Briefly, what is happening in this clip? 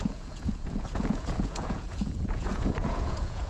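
Mountain bike riding down a rough dirt trail: the tyres crunch and the bike clatters and rattles over the bumps, with wind buffeting the microphone.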